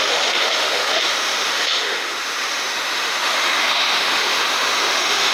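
Steady outdoor background noise, like distant traffic, with a few sharp clicks in the first two seconds.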